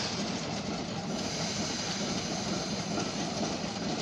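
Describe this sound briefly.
Oil Creek & Titusville diesel switcher locomotive running steadily at low speed.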